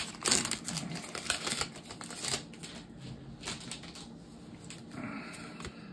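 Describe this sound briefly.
Foil wrapper of a Pokémon booster pack being torn open and crinkled by hand.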